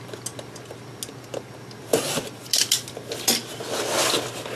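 Cardboard box being handled and opened by hand: a few sharp taps and clicks about two seconds in, then cardboard scraping and rubbing as the flap is worked open.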